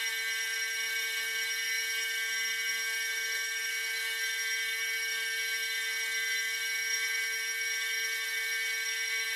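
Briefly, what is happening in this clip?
Steady electrical hum made of several fixed pitches, unchanging in level.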